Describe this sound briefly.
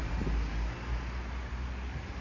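Street traffic.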